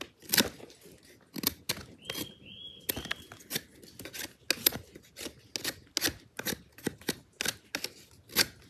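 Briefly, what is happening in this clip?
Dull high-impact-ceramic Spyderco Mule Team blade carving a stick of rain-softened wood.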